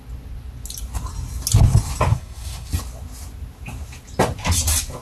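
A few scattered soft knocks and taps, with quiet handling noise between them.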